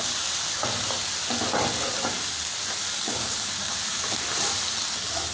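Onion and spice paste frying in oil in a nonstick wok: a steady sizzle. A metal spatula scrapes and knocks against the pan a few times as the masala is stirred.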